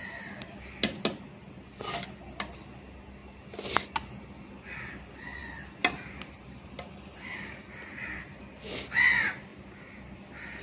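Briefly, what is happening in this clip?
Crows cawing several times.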